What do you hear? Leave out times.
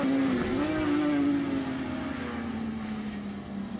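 Several sport motorcycles running at high revs past the track, their engine notes overlapping, rising and falling in pitch.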